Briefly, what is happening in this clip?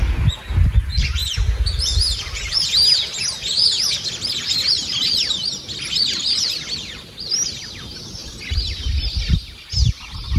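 A flock of birds chirping.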